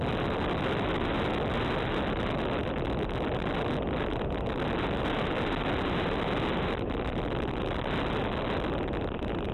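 Wind buffeting an old GoPro's microphone at speed on a mountain bike, mixed with tyres rumbling over a dry dirt trail, as one loud, steady rush. It jumps louder right at the start.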